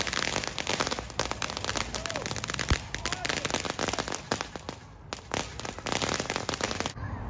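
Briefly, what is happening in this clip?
Ground firework fountains spraying sparks, with dense crackling made of many sharp pops.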